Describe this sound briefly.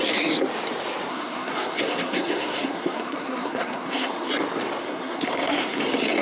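Gouge chisel pushed by hand into green birch wood, carving out a spoon bowl.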